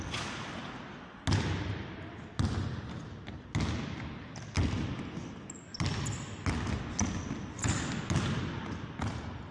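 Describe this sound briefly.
A basketball being dribbled and bounced on a wooden court floor: a string of sharp bounces at an uneven pace, each echoing in a large sports hall.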